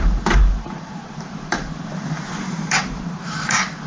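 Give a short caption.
Irregular plastic clicks and taps as a vintage Dell Latitude CPi laptop's case parts and cover are handled and pressed into place.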